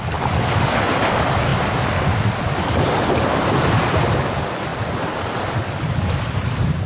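Wind gusting over the microphone, with water splashing and lapping around a sailboat's bow.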